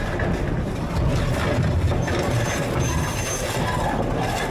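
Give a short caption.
Heavy vehicle engine running under load as a metal bin loaded with scrap steel engine blocks is dragged across the ground, with scraping and a few sharp knocks.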